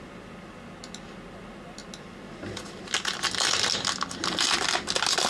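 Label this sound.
foil card pack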